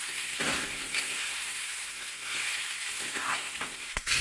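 Poha and peanuts sizzling in a hot steel kadhai while a metal spatula stirs and scrapes through them in repeated strokes. A sharp knock comes near the end.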